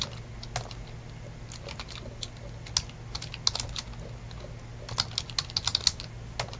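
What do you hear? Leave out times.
Typing on a computer keyboard.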